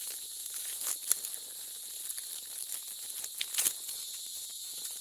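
Steady, high-pitched chorus of crickets, with scattered crackles and rustles of dry twigs and leaf litter being disturbed, the sharpest about a second in and near four seconds in.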